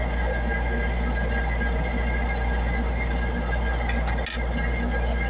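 Steady low room hum with a faint hiss, broken once about four seconds in by a single short click.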